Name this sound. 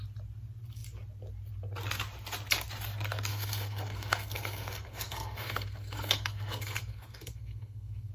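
paper bag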